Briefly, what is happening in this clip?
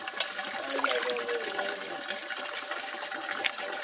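Water sloshing in a steel bowl as hands wash and turn chopped buffalo skin and bone pieces, with many small clicks of the pieces knocking against the metal.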